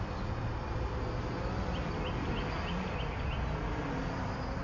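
Steady rushing wind buffeting the microphone, heaviest in the low end. About two seconds in, six short high chirps sound in quick, even succession.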